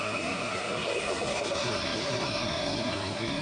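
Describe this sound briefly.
CPTM Série 8500 electric multiple unit pulling away.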